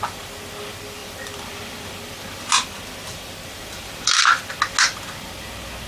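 Plastic paint cups being handled and knocked together: one sharp tap a little before halfway, then a quick run of three or four clicks and taps past the middle, over quiet room tone.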